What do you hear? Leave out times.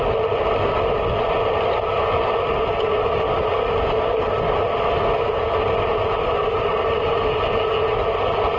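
Steady, loud wind rush over a handlebar-mounted camera's microphone on a road bike riding at speed, mixed with road noise.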